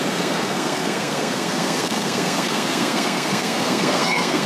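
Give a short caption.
Surf.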